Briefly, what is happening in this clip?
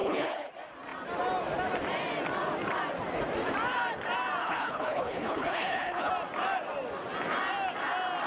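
Large crowd of demonstrators, many voices talking and calling out at once in a dense, steady crowd noise.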